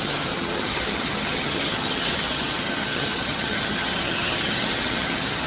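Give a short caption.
Fire-department rescue helicopter idling on the ground with its rotor turning: a steady turbine whine over rotor and engine noise.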